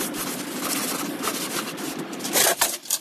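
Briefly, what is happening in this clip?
Cloth rag wiping finish onto a wooden chest top: soft rubbing and rustling, with a few light knocks and clicks.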